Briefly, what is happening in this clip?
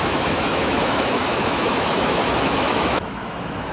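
Steady rush of river water.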